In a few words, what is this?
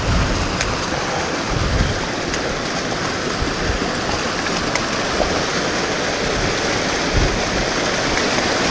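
stream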